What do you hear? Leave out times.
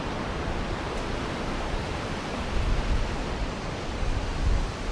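Wind blowing over the microphone.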